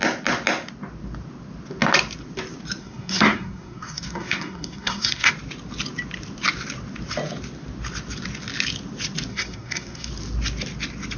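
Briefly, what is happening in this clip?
Clear slime being mixed, a steady run of sharp crackling clicks and pops.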